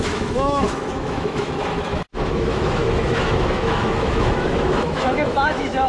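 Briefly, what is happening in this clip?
Pedal rail bike's steel wheels rolling along railway track: a steady rumble with a constant hum and some clacking from the rails.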